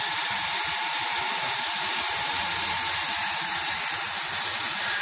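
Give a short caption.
HIGHTEX S700 hot air welding machine running, its hot air nozzle blowing a steady hiss while it welds a tape over a butt seam in coated fabric.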